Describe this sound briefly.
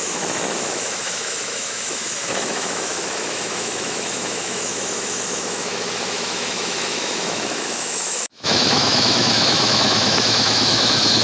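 Vertical milling machine's end mill cutting a metal block: a steady machining noise with a hiss.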